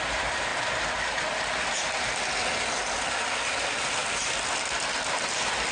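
Motorised LEGO freight train, a Ce 6/8 "Crocodile" hauling brick-built freight wagons, rolling along plastic LEGO track. It makes a steady rattling run of plastic wheels on plastic rails with a few faint clicks.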